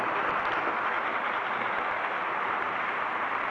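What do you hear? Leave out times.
Märklin model trains running around the layout's track loops: a steady whirring rattle of small wheels and electric motors on the rails.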